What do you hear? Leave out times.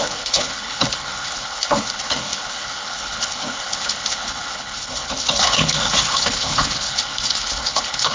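Shiitake mushroom jeon, stuffed with seasoning, sizzling and crackling in oil in a frying pan on low heat.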